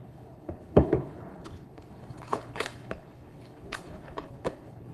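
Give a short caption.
Plastic smoothie cups knocking and clacking against a kitchen countertop as they are handled and set down.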